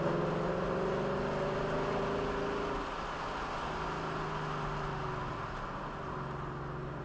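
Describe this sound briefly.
Vehicle engine under way.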